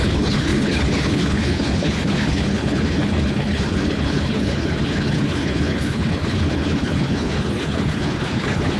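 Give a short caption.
Freight train cars rolling past: a steady rumble of wheels on the rails.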